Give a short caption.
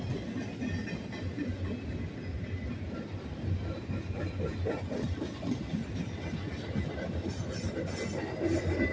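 Freight cars of a BNSF manifest train rolling past at close range.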